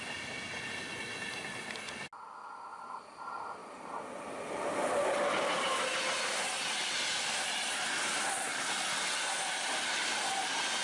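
Passing passenger trains. First the tail of a ČD Railjet goes by with a steady high whine over the running noise, which stops abruptly. Then a locomotive-hauled train of coaches passes close by, its wheel and rail noise swelling to a peak mid-way and fading as it draws away.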